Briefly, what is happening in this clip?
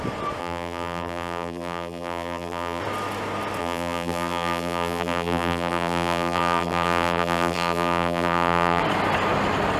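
A train passing close by: an SNCF BB 22200-class electric locomotive hauling a failed RRR regional set.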